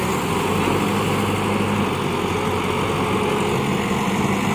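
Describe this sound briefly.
Caterpillar hydraulic excavator's diesel engine running steadily while the machine digs.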